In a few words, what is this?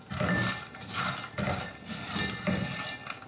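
cooking pot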